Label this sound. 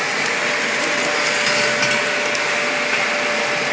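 background noise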